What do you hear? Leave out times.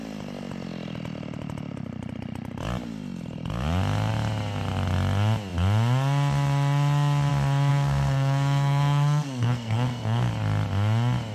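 Small engine revving up and down.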